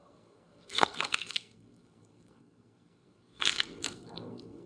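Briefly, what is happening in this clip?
Kitchen handling of boiled potato sticks: a wire skimmer scoops them out of a glass bowl of water, giving a run of clicks, clinks, splashes and scrapes.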